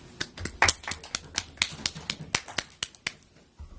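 Brief applause from a small audience: sharp, separate claps at about four a second, stopping about three seconds in.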